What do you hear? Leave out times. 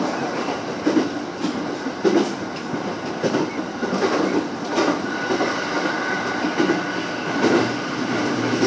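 JR East 209 series electric train running, heard from inside the leading car. A steady rumble of wheels on rail, with repeated sharp clicks as the wheels pass over rail joints.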